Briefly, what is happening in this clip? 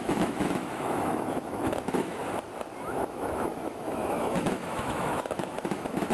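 Fireworks display: a rapid, continuous barrage of bangs and crackling from shells bursting overhead.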